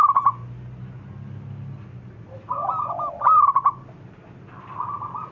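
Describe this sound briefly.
Zebra dove (perkutut) cooing in short phrases: a quick cluster of higher notes that drops into lower, rolling coos.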